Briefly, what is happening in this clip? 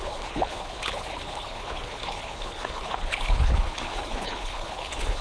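River water running over a rocky bed, a steady gurgling and trickling, with several low muffled thumps against the microphone.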